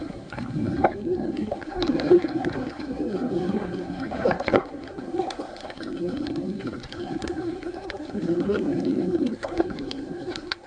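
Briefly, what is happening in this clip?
Muffled underwater sound picked up by a submerged waterproof compact camera while snorkelling.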